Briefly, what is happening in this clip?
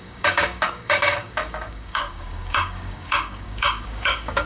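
Kitchenware clinking and scraping in several clusters of short clicks and knocks. A glass baking dish is drawn off a metal oven rack and set down on the stovetop, and a metal spatula scrapes against the glass dish as it cuts into baked pasta.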